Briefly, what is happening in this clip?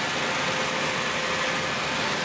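Folder gluer and automatic carton packer line running: a steady, dense mechanical noise of rollers, belts and drives moving cartons through.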